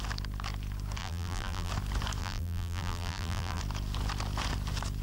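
Soil crackling and crumbling as a mole cricket digs through earth with its shovel-like forelegs: a run of quick, irregular dry clicks and scrapes.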